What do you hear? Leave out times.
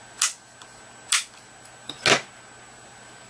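Precision screwdriver turning a tiny screw into a Samsung GT-S7560 phone's circuit board and plastic frame: a run of small ticks and scrapes.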